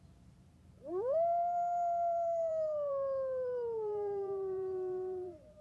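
Wolf howling: one long howl that rises quickly about a second in, holds, then slowly falls in pitch before stopping about four and a half seconds later. A second, fainter howl joins near its end and trails off, still falling.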